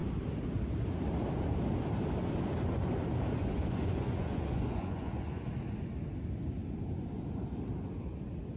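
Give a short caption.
Heavy surf breaking on a sandy beach.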